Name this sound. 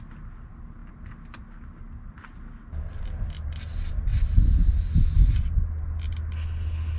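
spray can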